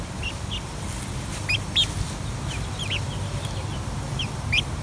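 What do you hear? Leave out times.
Chicken peeping softly: about a dozen short, thin, high chirps scattered through, over a faint steady low rumble.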